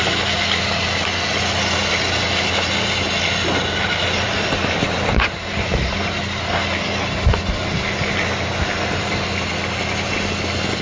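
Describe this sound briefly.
Trackmaster motorized toy train whirring steadily as it runs along plastic track.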